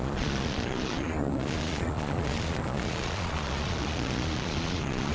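Snowmobile running steadily at speed, its engine and track noise mixed into heavy wind rumble on the microphone.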